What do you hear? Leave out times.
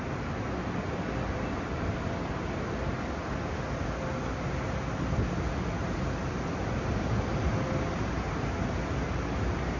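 Steady, even rush of a running conveyor car wash tunnel: water spraying from the arches and cloth wash brushes spinning on the cars. A faint steady hum sits under it.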